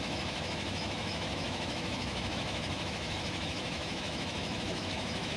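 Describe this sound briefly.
JCB 3DX backhoe loader's diesel engine running steadily under load while its backhoe digs sand, a constant mechanical din.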